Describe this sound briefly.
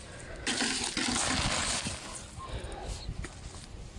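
Dry fallen leaves and weedy foliage rustling and crackling as a hand turns them over, in several short bursts with a few small clicks.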